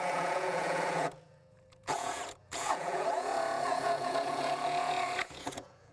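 Makita 40V XGT GPH01 brushless hammer drill-driver on high speed, driving a 2-9/16-inch bore bit into a wooden board under heavy load. The motor runs with a whine for about a second and a half, stops, gives a short burst, then runs for nearly three seconds more before stopping.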